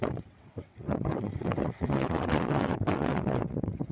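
Wind buffeting a phone's microphone outdoors, loud and rumbling. It comes in choppy gusts at first, then turns into a steady rush from about a second in.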